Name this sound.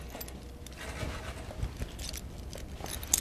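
rustling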